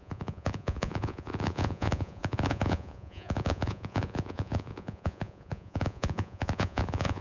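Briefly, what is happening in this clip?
Large aerial fireworks display: a dense, unbroken barrage of bangs and crackles from many shells bursting at once, with deep booms underneath.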